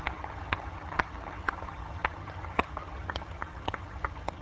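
Scattered single hand claps from a few people, roughly two or three a second and uneven, over a steady electrical mains hum.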